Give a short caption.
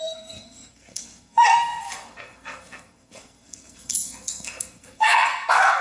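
A dog barking excitedly, begging to go for a walk.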